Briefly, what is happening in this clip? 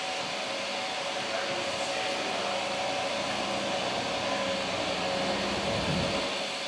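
Steady hiss and faint hum of running machinery.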